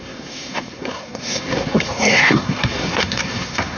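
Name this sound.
body movement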